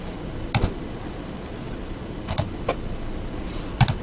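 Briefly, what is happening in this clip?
Computer mouse clicks.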